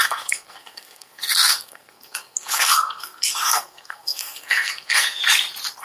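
A long-tailed macaque chewing and crunching food, a faint run of irregular crunches with short silent gaps between them.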